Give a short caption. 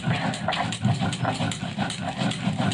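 A stone roller rubbed rapidly back and forth on a flat stone grinding slab (shil-nora), crushing fried peanuts, dried red chilli and garlic into paste. It makes a continuous rough grinding of quick, even strokes.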